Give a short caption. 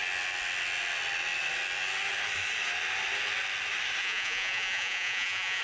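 Small mini moto engines buzzing at a high pitch, heard from the rider's helmet.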